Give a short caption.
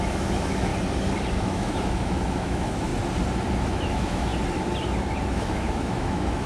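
Steady low engine rumble with a low hum, easing slightly over the stretch: the diesel engines of passing harbour vessels.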